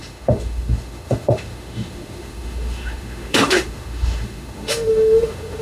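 Marker writing on a whiteboard: faint scratches and soft taps, with one sharper click about three seconds in and a short steady squeak-like tone near the end.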